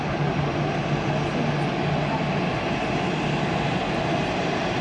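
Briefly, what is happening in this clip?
Jet engines of an Airbus A320-family airliner running at taxi power as it rolls past: a steady hum and hiss with faint steady tones.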